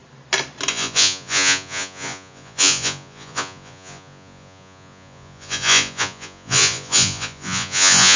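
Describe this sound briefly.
Fold-out DVD case with plastic disc trays being handled: clusters of sharp clicks and taps, with a few longer sliding, rustling stretches between quiet pauses.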